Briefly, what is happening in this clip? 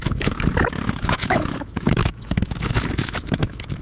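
Hand tools knocking and scraping rotted plywood and fiberglass out of a boat transom: many quick, irregular knocks and scrapes.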